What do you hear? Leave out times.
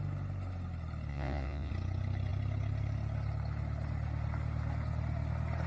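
1964 Massey Ferguson 135 tractor's engine running as it is driven along.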